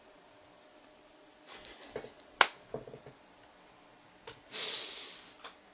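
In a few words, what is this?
clicks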